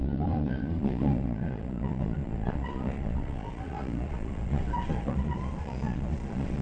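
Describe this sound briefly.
Passenger train running along the track, heard from inside a coach: a steady low rumble of wheels on rails with scattered faint clicks.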